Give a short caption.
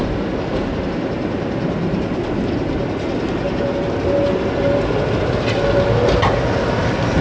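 Tatra T3 tram running slowly round a curve and up to a stop, a steady rolling rumble that grows louder as it nears.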